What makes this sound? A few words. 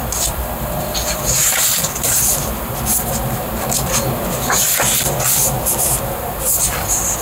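book pages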